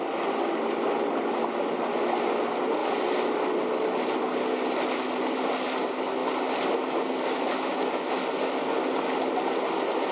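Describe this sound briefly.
Boat motor running steadily at a constant speed, mixed with wind and water noise.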